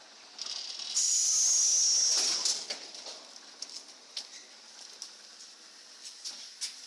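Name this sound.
train air hiss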